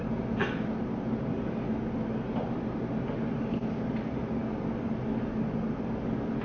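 Steady low background hum with a faint low tone, and a few faint ticks scattered through it.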